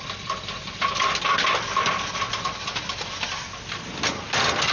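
Soldiers clambering into the back of an armoured vehicle: irregular clatters and knocks of boots and kit on the steel hull and rear doors, with a louder burst of knocks near the end as the doors are shut.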